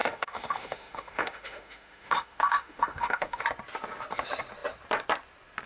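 Small plastic toy figures tapped and hopped by hand along a hard tabletop: a run of light, irregular clicks and taps, with a louder cluster about two and a half seconds in.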